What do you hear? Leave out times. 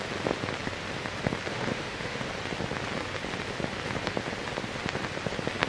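Steady hiss with a few faint scattered clicks: the background noise of a silent archive film transfer, with no sound from the scene itself.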